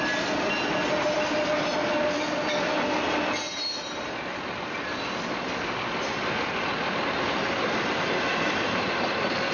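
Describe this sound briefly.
Union Pacific double-stack intermodal freight train rolling past at close range: a steady, loud rumble and rattle of railcars, with high-pitched wheel squeal running through it.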